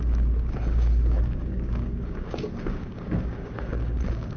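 Low rumbling movement and handling noise on a body-worn action camera during walking, with light rustling and a few short clicks.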